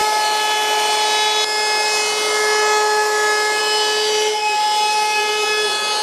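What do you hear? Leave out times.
18-volt cordless trim router running at full speed and cutting into a plywood panel: a steady high-pitched motor whine over the hiss of the bit in the wood.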